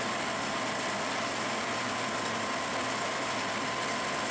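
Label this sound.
lathe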